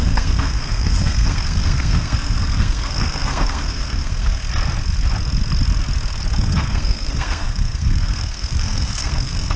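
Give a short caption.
Wind rumbling on an action camera's microphone, with tyre noise from a mountain bike riding fast down a rocky dirt singletrack.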